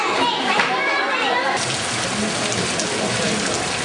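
Children's voices talking in a room, then about halfway through an abrupt switch to a steady, loud hiss of water.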